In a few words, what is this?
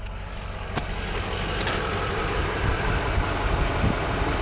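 truck engine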